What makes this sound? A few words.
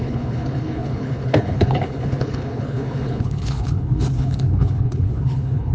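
room hum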